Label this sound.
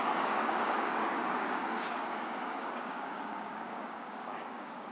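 ambient noise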